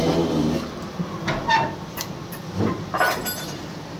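Electric dough mixer of a vermicelli (shevai) machine running, its paddle turning wet flour dough with a steady hum that is loudest in the first second. Several short clicks and clinks come between about a second and a half and three and a half seconds in.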